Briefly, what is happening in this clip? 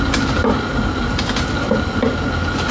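A 10 mm socket wrench working loose the nuts that hold the shaft to the back of a washing machine's inner drum.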